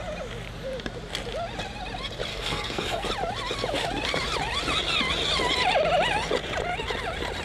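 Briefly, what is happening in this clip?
Electric RC rock crawler's motor and drivetrain whining, the pitch rising and falling as the throttle is worked while the truck crawls over loose boards and rocks, with scattered knocks and clatter of the tyres and chassis on the obstacles.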